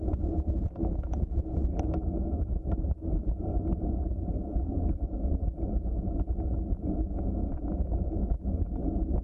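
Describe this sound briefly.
Bicycle rolling along a trail: a steady, muffled low rumble from the tyres and frame, with frequent small rattles and clicks.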